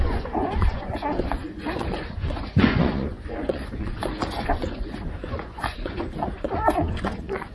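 Ten-day-old golden retriever puppies nursing: faint suckling clicks with a few small squeaks.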